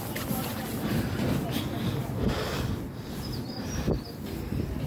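Footsteps on a wooden plank walkway, with two sharper thumps about two and three and a half seconds in.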